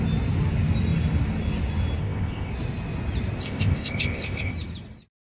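Outdoor ambience with a steady low rumble, then a bird calling a rapid run of about eight high chirps, about four a second, over the last two seconds before the sound cuts off suddenly.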